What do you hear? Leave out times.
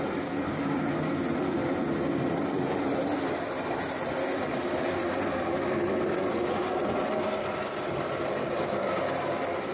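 Small electric motor and gearing of a 009 narrow-gauge model locomotive whirring steadily as it runs round the track.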